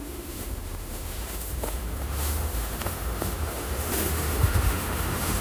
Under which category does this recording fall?
Sound effects > Natural elements and explosions